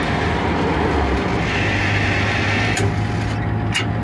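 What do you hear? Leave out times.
Street espresso vending machine brewing and dispensing coffee: a faint, steady low hum.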